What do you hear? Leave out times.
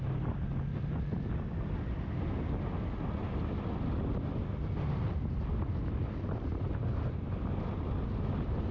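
Wind buffeting the microphone of a camera on a moving motorcycle, steady throughout, with the motorcycle's engine faintly audible underneath.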